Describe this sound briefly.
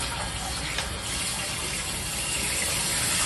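Kitchen faucet running steadily into the sink during dishwashing.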